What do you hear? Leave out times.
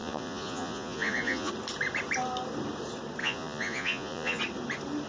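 Ducklings peeping in short bursts of calls, with the splashing and dabbling of their swimming in bathtub water.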